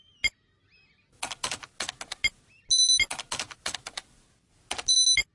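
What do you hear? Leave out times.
Computer keyboard typing: sharp key clicks in several short, irregular runs, a few of the clusters with a brief ringing tone.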